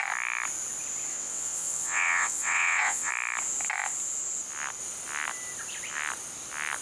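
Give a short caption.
Frog calling.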